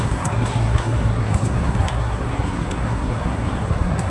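Steady low outdoor rumble on a handheld phone's microphone, with a few faint scattered clicks.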